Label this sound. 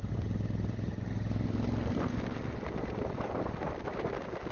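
motorcycle engine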